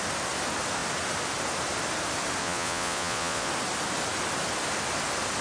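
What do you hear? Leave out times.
Floodwater pouring over a low dam's spillway into churning whitewater: a loud, steady, unbroken rush.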